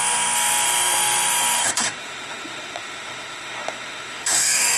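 Lionel No. 455 oil derrick and pumper accessory buzzing with a steady electric hum as it is powered. It cuts off with a click about two seconds in, then switches back on with a click near the end.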